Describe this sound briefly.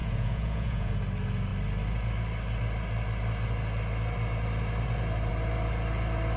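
Bulldozer's diesel engine running steadily while working sand.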